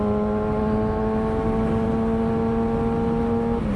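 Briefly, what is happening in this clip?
2019 Kawasaki ZX-6R's inline-four engine under way.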